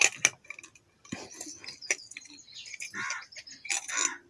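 Small stainless steel bowl clinking and scraping as a toddler handles it and picks food out of it, with a few sharp metallic clicks.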